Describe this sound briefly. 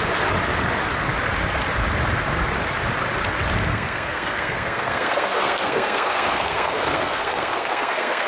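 Shallow rocky creek running steadily.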